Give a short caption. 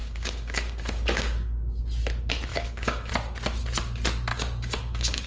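A tarot deck being shuffled overhand by hand.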